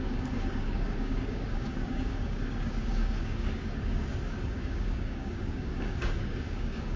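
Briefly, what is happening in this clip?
Passenger railway cars rolling slowly along the track: a steady rumble broken by a few scattered clicks and knocks.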